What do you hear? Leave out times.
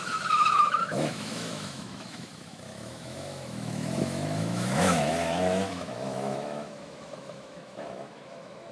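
BMW police motorcycle's boxer-twin engine revving up and down through tight low-speed turns.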